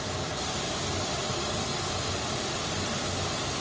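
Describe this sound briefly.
Steady pink-noise test signal played through JBL SRX PA loudspeakers for a Smaart acoustic measurement, an even, unbroken hiss covering lows to highs.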